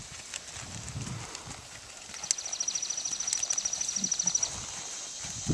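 Quarter Horse gelding's hooves falling on soft sand arena footing at a slow western pleasure gait, with dull low thuds. From about two seconds in, a rapid high trill runs for about two seconds.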